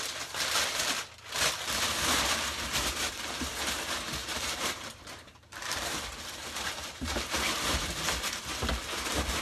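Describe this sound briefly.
Packing material crinkling and rustling as it is crumpled and stuffed into a cardboard box around wrapped items as void fill.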